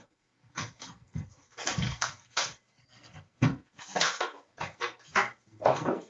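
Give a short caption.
An Upper Deck hockey card hobby box being handled and opened by hand: irregular scrapes, rustles and taps of cardboard and card packs.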